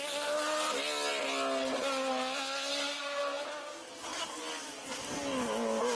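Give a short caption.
Open-cockpit sport prototype race car engine revving hard through a cone slalom. Its pitch climbs and drops over and over as the driver accelerates, shifts and lifts between cones.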